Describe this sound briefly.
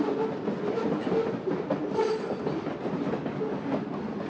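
Freight train cars rolling past close by, a steady rumble and clatter of wheels on the rails, with a few sharper clanks along the way.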